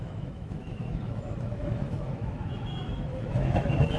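Outdoor street ambience: a steady low rumble like passing traffic, swelling slightly near the end.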